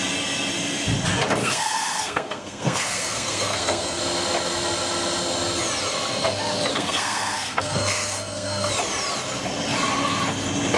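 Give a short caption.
3-spindle CNC machining centre cutting a brass valve body: a high spindle whine that rises and falls as the tools speed up and slow down, over a steady hiss of cutting noise, with a few short bursts and brief gaps.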